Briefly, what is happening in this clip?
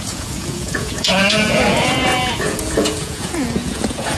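Zwartbles sheep bleating as the flock crowds through a gateway: several separate calls, some rising and falling in pitch.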